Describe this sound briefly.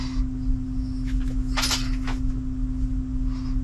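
Small kit parts and tools being handled on a work mat: a few brief, faint clicks and rustles as a grub screw and hex driver are picked up. Under them runs a steady low hum.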